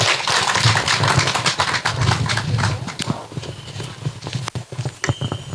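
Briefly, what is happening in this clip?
Audience applauding.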